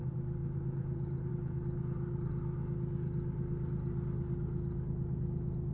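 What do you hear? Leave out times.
Steady low rumble of an approaching diesel locomotive, a BNSF GE ES44C4, with a railroad crossing bell dinging faintly and evenly.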